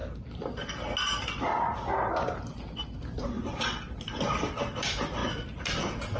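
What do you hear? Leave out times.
Metal muffin tin clinking and scraping on the floor as a dog noses into its cups and pulls out the socks covering them: irregular knocks and clanks of varying strength.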